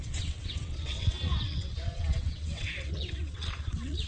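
Low wind rumble on the microphone, with scattered voices of people nearby and a short wavering high-pitched call about a second in.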